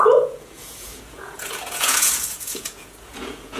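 A short, loud "boop" with a falling pitch as two wafer pieces are touched together in a toast, followed by quieter crunching and chewing of a crumbly wafer.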